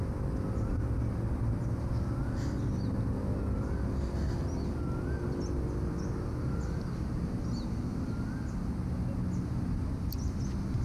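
Steady low outdoor rumble, with a short warbling whistle repeated about once a second and faint high chirps over it. A steady hum joins in about one and a half seconds in and fades after about seven.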